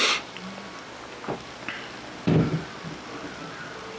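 Two short sniffs in a quiet small room, one at the start and a sharper one about two and a half seconds in, with a couple of faint clicks between them.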